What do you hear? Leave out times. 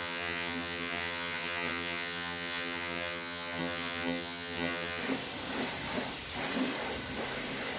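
Water spraying from a hose in a steady hiss as it rinses a car's ceramic-coated paint, easing off briefly a couple of times.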